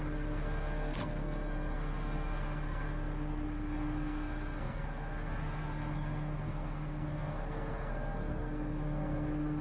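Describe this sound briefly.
2001 Freightliner FL80 refuse truck's diesel engine idling steadily at an even pitch.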